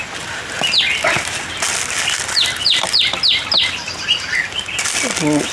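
A bird calling: one high, downward-sliding chirp about a second in, then a quick run of five such chirps, about three a second, past the middle.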